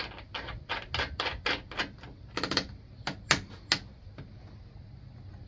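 An irregular run of sharp clicks and taps from hand work on the bed extender's mounting bracket and its bolt hardware. The clicks come several a second, cluster most loudly past the middle, and stop about four seconds in.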